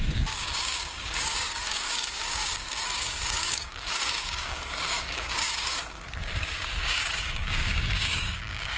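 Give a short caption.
Electric hand mixer running with its steel beaters churning eggs into a thick creamed butter-and-sugar mixture.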